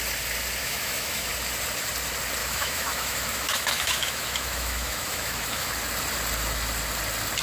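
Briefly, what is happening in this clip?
Water jets of an outdoor fountain splashing steadily.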